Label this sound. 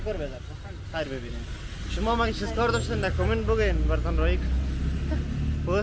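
voice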